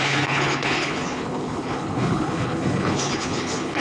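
Chalk writing on a chalkboard: faint scratching strokes with a few sharp taps as the chalk strikes the board.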